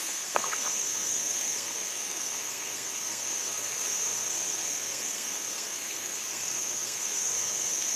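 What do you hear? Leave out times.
Steady high-pitched chorus of insects, unbroken throughout.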